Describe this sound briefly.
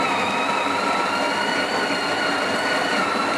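Sage (Breville) Oracle Touch's built-in conical burr grinder grinding beans straight into the portafilter.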